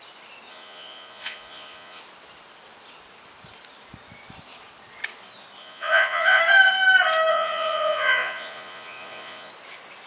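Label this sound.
rooster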